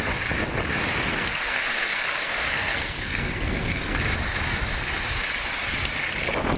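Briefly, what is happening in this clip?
Wind rushing over the camera microphone and skis hissing over packed snow on a downhill ski run.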